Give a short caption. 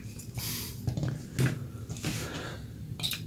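Hand carving blade cutting small chips from a basswood figure: faint, scattered crunching cuts and clicks.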